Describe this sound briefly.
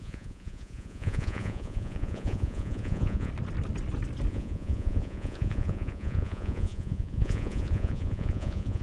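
Mountain bike riding down a dirt flow trail: tyres rumbling and the bike rattling over the ground, with wind on the camera microphone.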